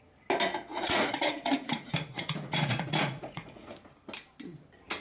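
Aluminium pressure cooker lid clattering and scraping against the pot as it is set on and closed: a quick run of metal clanks for about three seconds, then two single knocks.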